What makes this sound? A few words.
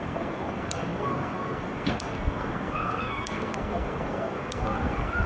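ambience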